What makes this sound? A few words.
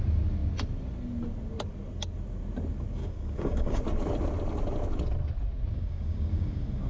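car engine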